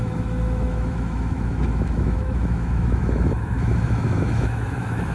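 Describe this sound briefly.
Crawler excavator's diesel engine running steadily under load as it digs and swings.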